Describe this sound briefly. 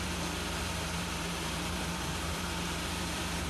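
Beaver TC-20 CNC lathe running.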